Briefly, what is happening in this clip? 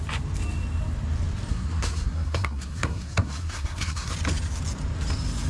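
Cleaver chopping roast goose on a thick wooden chopping block: sharp knocks, sometimes single, sometimes in quick runs.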